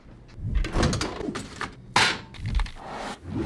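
Thuds, knocks and rustling from a person moving about and handling things, starting about half a second in, with one loud sharp noise about two seconds in.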